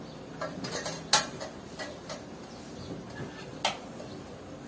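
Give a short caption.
Bed being made: pillows and bedding handled, with fabric rustling and several sharp clicks and knocks.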